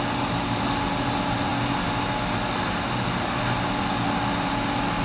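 DC TIG welding arc burning steadily on aluminium plate as filler rod is dipped into the puddle: an even hiss with a low electrical hum.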